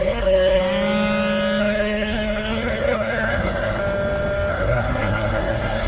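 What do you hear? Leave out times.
Racing moped's small two-stroke engine under full throttle, heard from on board: the revs climb quickly.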